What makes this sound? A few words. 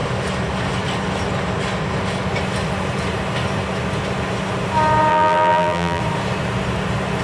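freight train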